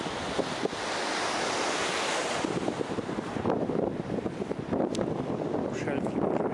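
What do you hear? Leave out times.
Atlantic surf breaking and washing up a sandy beach, the rush of water swelling and easing as each wave comes in, with wind buffeting the microphone.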